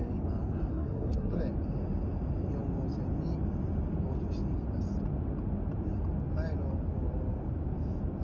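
Steady road and tyre rumble inside the cabin of a Subaru Outback cruising through an expressway tunnel.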